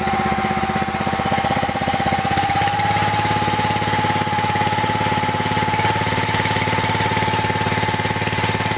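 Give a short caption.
Small petrol engine running steadily on methylated spirits, with a whine above the engine note.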